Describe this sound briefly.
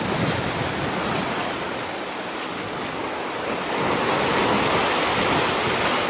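Wind and water at the shore.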